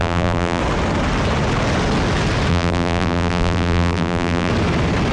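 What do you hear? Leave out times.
Racing kart engine running hard, its pitch rising and falling, under heavy wind noise on the microphone.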